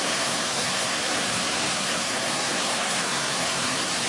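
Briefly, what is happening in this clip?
Muddy flash-flood water pouring over stepped sandstone ledges: the steady, even rush of a full waterfall.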